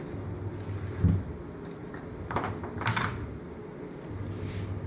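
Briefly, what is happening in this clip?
Scattered light clicks and knocks of a cutting string being worked against a slatted wooden board while a giant rice cake is sliced.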